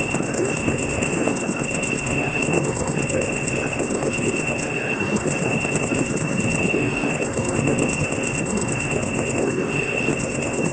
Prés de la Molière, Saint-Jean-du-Gard, France - Quiet Night in the Cevennes National Park - part 1
Quiet night and crickets at Saint Jean du Gard in the Cevennes National Park.
Set Up: Tascam DR100MK3/ Lom Usi Pro mics in ORTF.
France métropolitaine, France, 15 July 2020